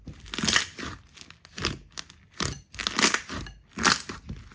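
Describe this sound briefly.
Slime being squeezed and pressed by hand.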